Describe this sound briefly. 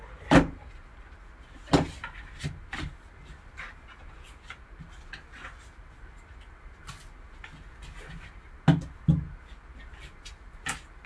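Gloved hands handling a cardboard trading-card box and its packaging: a handful of short, dull knocks as pieces of the box and its foam insert are moved and set down, with faint ticks and rustles of paper and card between them.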